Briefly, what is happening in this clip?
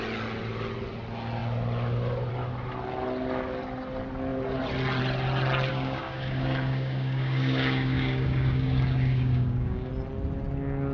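MXS-RH single-engine propeller aerobatic plane flying aerobatics, its engine and propeller note shifting up and down in pitch as it manoeuvres.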